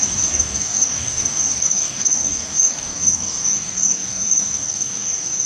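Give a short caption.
Crickets trilling in a continuous high-pitched chorus that holds steady throughout.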